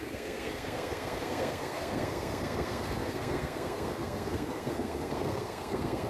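Strong wind buffeting the microphone with a low, gusty rumble over the steady rush of heavy storm surf breaking on a sandy beach.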